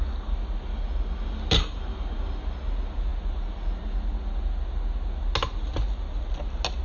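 Eating utensils clicking against a rice bowl, a handful of sharp clinks with the loudest about one and a half seconds in, over a steady low rumble.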